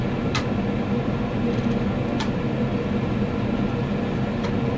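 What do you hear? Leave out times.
A steady low hum with a dozen or so faint, irregular ticks as a soldering iron tip and solder wire touch a circuit board while solder is melted onto its pads.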